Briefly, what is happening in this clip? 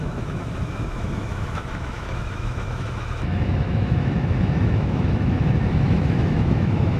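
BMW K1200RS motorcycle on the move.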